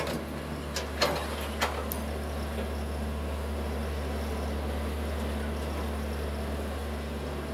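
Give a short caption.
Hitachi 110 hydraulic excavator's diesel engine running steadily while it digs.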